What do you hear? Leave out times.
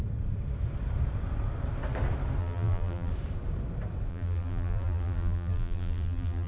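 Steady low rumble of a heavy diesel vehicle running.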